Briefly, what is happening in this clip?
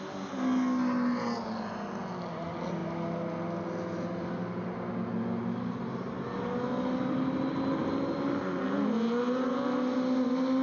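Small four-cylinder 1300 cc touring race cars (Lada and Samara) lapping one after another, often two or more heard at once. Their engines rev up and drop sharply in pitch with each gear change, several times over.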